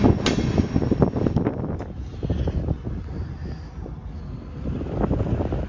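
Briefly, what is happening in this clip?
Freight cars rolling past close by, wheels clattering over the rail joints.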